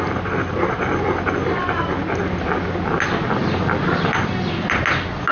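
Green stone pestle grinding a wet paste in a stone mortar: a steady wet scraping and grinding, then about six sharp stone-on-stone clicks over the second half as the pestle knocks the mortar, the last ones loudest.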